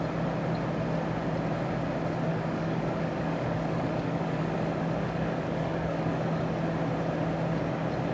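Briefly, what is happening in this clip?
Whirlpool-built Hampton Bay 25-pint dehumidifier running steadily: its fan's rush of air over a constant hum from the fan motor and reciprocating compressor. The unit is running properly with its refrigerant charge intact, its coil cooling.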